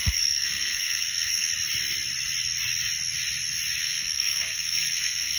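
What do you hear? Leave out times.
Steady high-pitched chorus of night insects, a constant shrill drone.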